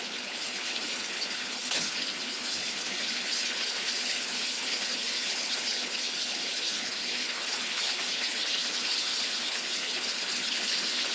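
Pieces of yogurt-and-green-masala marinated chicken sizzling steadily in hot oil as they shallow-fry in a frying pan, with more pieces laid in one by one. There is a sharp click about two seconds in.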